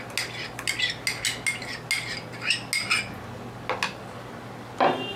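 A metal spoon scraping and knocking against a glass blender jar and a plastic bowl as blended avocado is scooped out. There is a quick run of clinks and scrapes, then a pause with a couple more knocks and a short final scrape near the end.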